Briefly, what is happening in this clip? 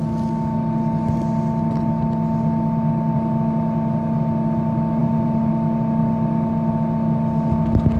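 Egg incubator running with a steady motor hum.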